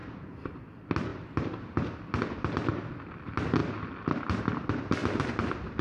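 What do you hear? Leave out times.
Aerial fireworks in a grand finale.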